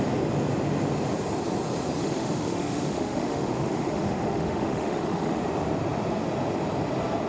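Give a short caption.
Tohoku Shinkansen train moving along the station platform, a loud, steady rush of wheel and air noise.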